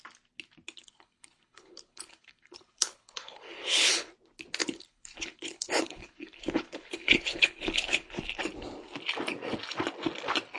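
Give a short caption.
Close-miked mouth sounds of a person eating Indomie Mi Goreng instant fried noodles.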